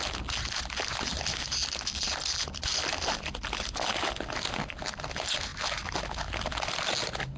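Foil wrapper of a 2010 Bowman baseball jumbo card pack being torn open by hand, crinkling and crackling. The crackling stops near the end.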